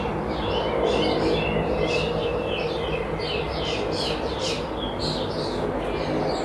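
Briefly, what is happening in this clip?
Aircraft taking off at a distance.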